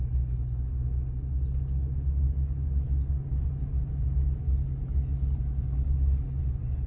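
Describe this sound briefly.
Steady low rumble of a car driving on an unpaved road, heard from inside the cabin.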